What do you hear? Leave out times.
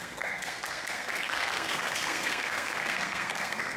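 Audience applauding: scattered claps that thicken into steady applause.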